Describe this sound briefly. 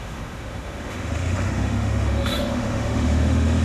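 The engine of a small wooden river boat running steadily with a low drone.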